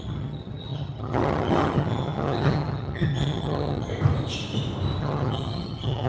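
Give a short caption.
Squash rally: a squash ball being struck by rackets and smacking off the court walls, with sharp impacts at an uneven pace, and sneakers squeaking on the hardwood court floor.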